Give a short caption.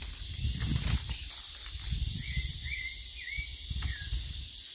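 Outdoor ambience with a steady high hiss and a songbird giving short chirping calls a few times.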